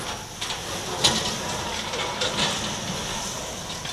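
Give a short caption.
Hitachi demolition excavator breaking up a concrete building.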